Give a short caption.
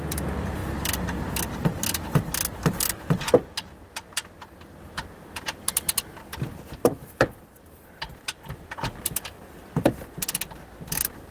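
Ratchet clicking in irregular bursts as a 17mm socket on a ratchet backs out a stiff sump plug from the oil pan.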